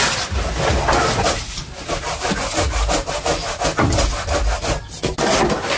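Rustling banana leaves, then dry split firewood sticks clattering and rubbing against each other as they are pulled from a stacked pile and handled, in a run of irregular knocks and scrapes.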